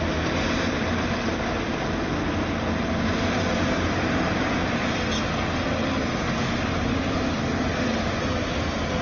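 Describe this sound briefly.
Volvo EC250DL excavator working, its diesel engine running steadily under load as the boom and bucket dig soil.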